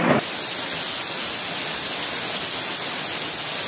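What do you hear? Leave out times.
Heavy rain pouring down in a steady hiss.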